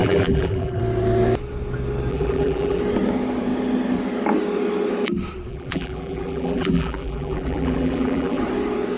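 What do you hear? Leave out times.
Engine idling steadily, with sharp knocks over it.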